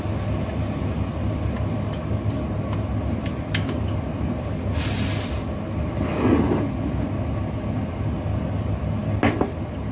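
Chopsticks stirring in a ceramic bowl of noodle soup, with light clinks against the bowl over a steady low hum. One sharp clink about two-thirds of the way through is the loudest, followed by a smaller one.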